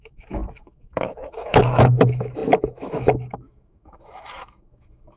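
Handling noise as the camera is moved and set down: knocks, rubbing and scraping against a hard surface close to the microphone, loudest about two seconds in, then a brief softer scuffle a little after four seconds.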